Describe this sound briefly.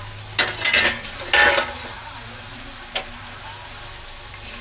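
Potatoes and peas frying and sizzling in a steel kadai while a steel slotted spoon stirs them, scraping and clicking against the pan.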